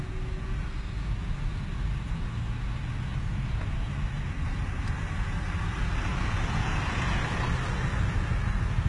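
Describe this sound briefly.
Road traffic on a city street: a steady low engine and tyre rumble.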